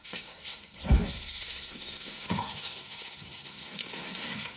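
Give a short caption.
Rainbow sprinkles shaken from a plastic shaker jar, pattering and rattling onto an ice cream cup, with two heavier knocks.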